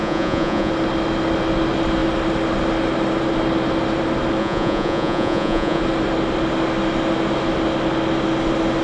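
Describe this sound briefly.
Airbus A321's auxiliary power unit running steadily while the airliner stands parked: an even whine with a broad rushing noise under it.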